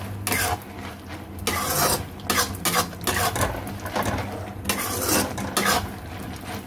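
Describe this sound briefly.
Plastic spatula stirring and scraping boondi through sugar syrup in a nonstick kadhai, in quick repeated strokes.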